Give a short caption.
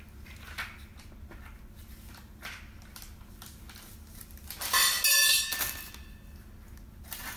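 Metal tubes and plastic parts of a garment rack knocking and clinking as they are handled and fitted together.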